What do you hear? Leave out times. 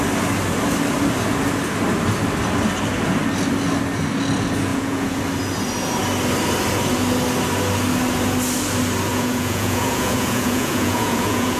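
Madrid Metro train running through an underground station: a steady rumble of wheels on rail.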